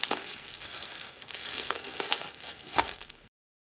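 Plastic shrink-wrap film crinkling faintly as it is handled at a film sealer, with a sharper knock about three seconds in. The sound then cuts off to dead silence.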